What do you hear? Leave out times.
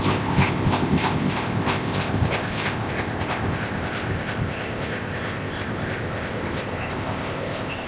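Freight train cars rolling past.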